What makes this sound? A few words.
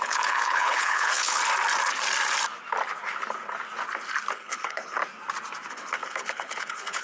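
scrubbing brush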